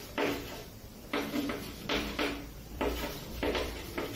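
Chalk writing on a chalkboard: an irregular run of faint, short taps and scratches, two or three strokes a second.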